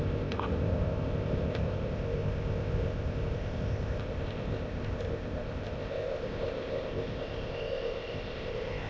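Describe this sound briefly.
Steady rush of passing road traffic and wind, heard from a moving bicycle's action camera on city streets.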